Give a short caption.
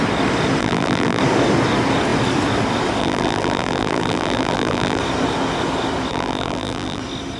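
Crickets chirping in a steady, rapid pulsing trill.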